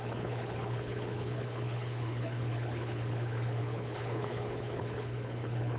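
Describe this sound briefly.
Motorboat engine running with a steady low hum, water and wind rushing past.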